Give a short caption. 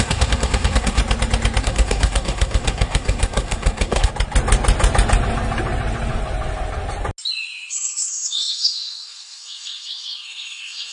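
A tractor engine chugging with a fast, even beat, swelling louder a few times.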